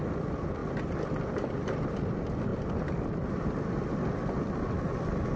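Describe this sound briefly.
Vehicle travelling steadily along a rough dirt-and-gravel road: engine running with constant tyre and road noise.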